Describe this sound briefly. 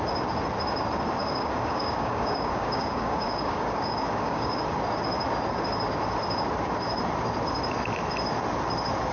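Night-time outdoor ambience: a steady background hiss with a high, even, pulsing insect trill.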